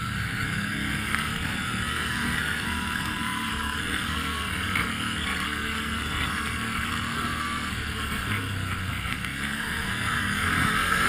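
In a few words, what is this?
ATV engine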